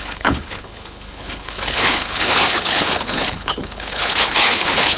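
Refuse sacks being handled: a single knock, then two stretches of rustling and crackling about a second long each.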